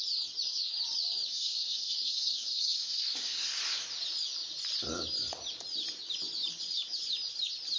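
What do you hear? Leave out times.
A large flock of day-old chicken chicks peeping nonstop, a dense chorus of short, high, falling cheeps.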